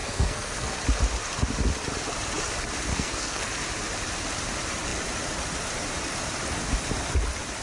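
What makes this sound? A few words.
river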